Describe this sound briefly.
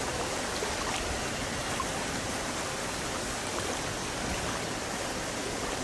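Steady wash of choppy water lapping and splashing, an even noise without any clear motor whine.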